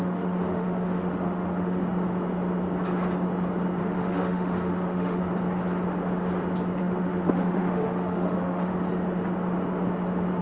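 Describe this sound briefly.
Steady hum of a stationary Keio electric train's onboard equipment.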